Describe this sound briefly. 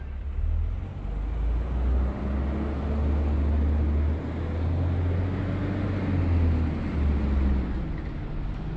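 Street traffic with a low rumble throughout.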